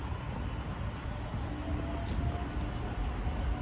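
Low, steady rumble of a distant Airbus A380 on final approach, its four Rolls-Royce Trent 900 engines, growing slightly louder as the jet nears.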